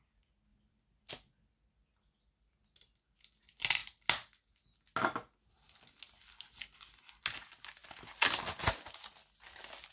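Clear plastic shrink-wrap on a sketch pad being slit with a small hand cutter, giving a few sharp separate scratches and snaps, then peeled off and crinkled by hand. The crackling runs continuously from about halfway through and is loudest near the end.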